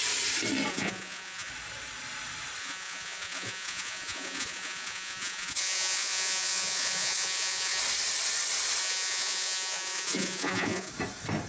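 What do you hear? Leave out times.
Chopped tomatoes and onions sizzling as they fry in oil in a non-stick pot, with a spatula knocking against the pot.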